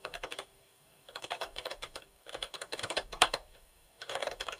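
Typing on a computer keyboard in short bursts of key clicks, with one louder keystroke about three and a half seconds in.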